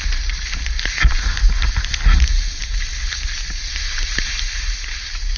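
Skis scraping and chattering over snow while skiing down a trail, a crackling hiss full of small clicks over a low rumble of wind on the microphone. A sharp thump comes about a second in, and another about two seconds in.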